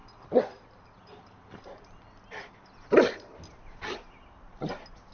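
Cane Corso barking on the "watch" command: several separate single barks at uneven spacing, the loudest about three seconds in.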